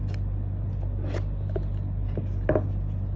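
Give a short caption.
A small cardboard box being cut open with a blade along its edge, a quick run of crisp little snips.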